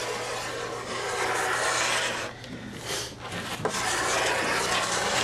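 Homemade plexiglass trowel scraping across a curly redwood slab, spreading a seal coat of epoxy. There are two long scraping strokes, with a short one between them about two and a half seconds in.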